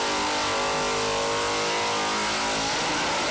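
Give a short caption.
Holden VK Commodore burnout car's engine held at high revs.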